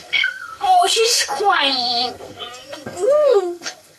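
Domestic cat meowing as it is picked up and held: a harsh burst about a second in, then a drawn-out meow that falls in pitch, and a shorter meow rising then falling near the end.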